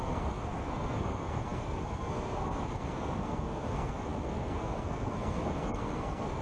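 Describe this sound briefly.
Steady wind and road noise from a vehicle driving at about 75 km/h, picked up by a camera mounted on it. It is a loud, even rumble with no break.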